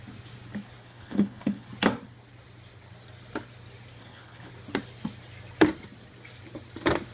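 Water running steadily through an aquaponics radial flow filter, fed from the solids lift, over a steady low hum. About eight sharp knocks and clicks stand out, the loudest about one and a half, five and a half and six and a half seconds in.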